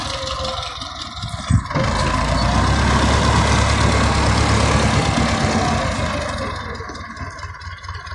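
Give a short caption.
Diesel engine of a Russian-built tractor fitted with a front dozer blade, running steadily as it works through brush.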